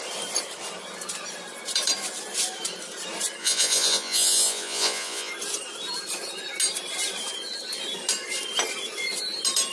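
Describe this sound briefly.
Bricklaying: a steel trowel tapping and scraping on fired clay bricks and mortar, with bricks clinking against each other as they are handled.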